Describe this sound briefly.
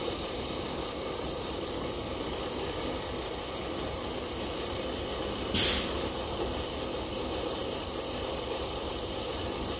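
Steady hissing from a bulk cement tanker's pneumatic discharge.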